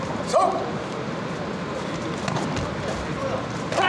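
Taekwondo sparring in a sports hall: a short, sharp shout rises in pitch about half a second in, a single sharp smack comes about two and a half seconds in, and a loud, sustained kihap shout begins right at the end as the fighters clash, over a steady hall hubbub.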